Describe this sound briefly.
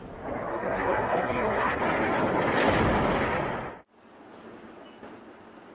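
Bomb explosion in a town.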